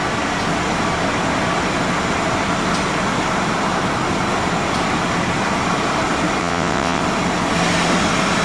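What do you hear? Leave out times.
Steam locomotive moving slowly tender-first over pointwork.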